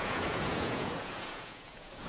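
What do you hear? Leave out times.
Ocean surf, waves breaking and washing in one after another.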